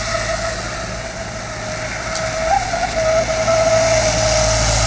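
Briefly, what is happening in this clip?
Puch G military off-roader driving around a concrete lot, its engine running with a note that swells and eases.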